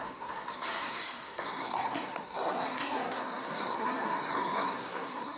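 Keiser indoor cycling bike's pedals and flywheel turning, with a thin steady whine and a few sharp clicks around the middle.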